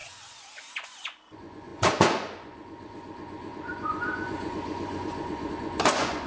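Clatter of tools being set down on a workbench, a sharp double knock about two seconds in and another knock near the end, over a low steady hum.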